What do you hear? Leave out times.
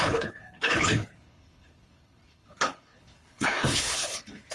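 Glass shades and the plastic socket rings of a wall light fixture being handled and fitted: clicking, scraping and light knocks in three stretches with pauses between.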